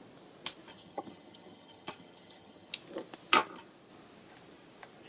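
Scattered light taps and clicks of fingers handling a paper craft tag on a craft mat, about six in the first few seconds, the loudest about three and a half seconds in, as the tag is picked up.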